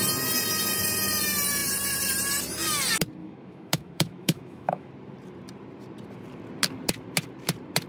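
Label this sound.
power tool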